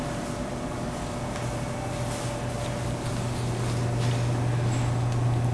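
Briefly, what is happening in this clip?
Soda vending machines' refrigeration units humming steadily.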